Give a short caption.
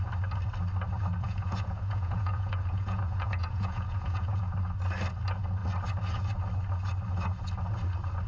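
Underwater noise of a scallop survey dredge under tow across the seabed.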